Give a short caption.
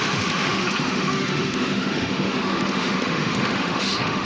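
Concrete mixer's engine running steadily, an even mechanical rumble.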